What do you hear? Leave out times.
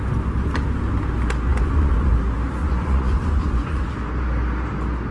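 Steady low background rumble, with a few light clicks and taps as the wires inside an opened blender base are handled.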